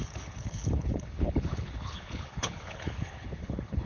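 Wind buffeting the microphone on a small boat at sea, with choppy water slapping against the hull in a few louder low thumps about a second in.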